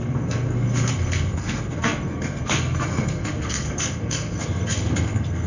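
Irregular clicking and light metallic clatter, several clicks a second with one sharper click near the middle, as the metal tilt mechanism is bolted onto the underside of an office chair seat.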